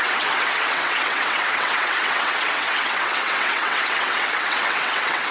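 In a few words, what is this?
audience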